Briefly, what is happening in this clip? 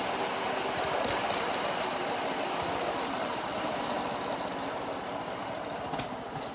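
Motorized rail skate, a small engine-driven rail trolley, running along a railroad track: steady engine and wheel-on-rail noise, with a few sharp clicks along the way.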